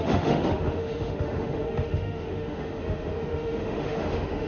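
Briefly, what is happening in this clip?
An R188 subway car on the 7 line running between stations, heard from inside the car: a steady rumble of wheels on rail that grows slightly louder.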